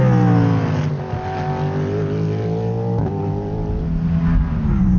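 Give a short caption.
Cadillac V-LMDh prototype race car's V8 engine running hard on track, its revs falling and rising several times as it brakes, changes gear and accelerates through corners.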